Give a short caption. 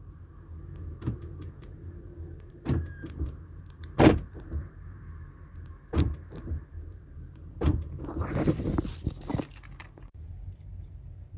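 Van's power door locks actuating by themselves.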